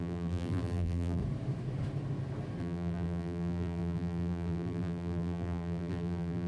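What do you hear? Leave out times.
Front-loading laundry machine running, its drum turning the load with a steady motor hum. Light clicks and knocks come now and then.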